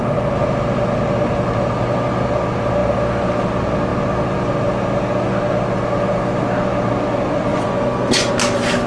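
Sharp Carousel microwave oven running with a compact disc burning inside: a steady hum, with a few sharp snaps about eight and a half seconds in.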